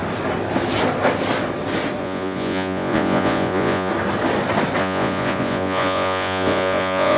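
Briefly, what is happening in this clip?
Supermarket room noise heard while walking with a handheld camera: rustling and many light knocks over a steady low hum.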